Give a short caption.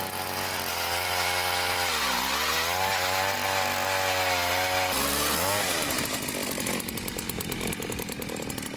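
Small two-stroke gas ice auger running hard and drilling down through lake ice, its engine note sagging and recovering as the bit bites.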